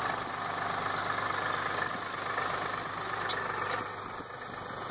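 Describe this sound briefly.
Tractor engine running steadily as it clears grass and scrub, with birds calling over it.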